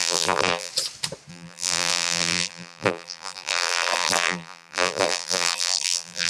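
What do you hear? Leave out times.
Sealed trading-card box being torn open by hand, its plastic wrap and cardboard crinkling and tearing, and the foil packs pulled out. A run of short rustling, crinkling bursts.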